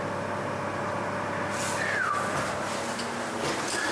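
Steady outdoor background noise coming in through an open window, with one short falling whistle-like note about two seconds in and a couple of brief knocks near the end.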